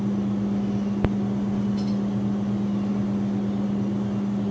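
Steady low mechanical hum, with a single sharp click a little over a second in.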